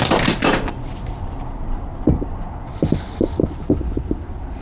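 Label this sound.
shell casing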